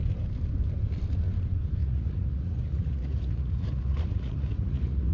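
Kitten eating from a plastic tub, with small scattered chewing and lapping clicks, over a steady low rumble of wind on the microphone.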